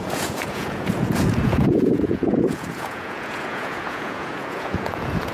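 Footsteps swishing through dry grass and weeds, with rustling that grows louder for about a second, around one and a half seconds in.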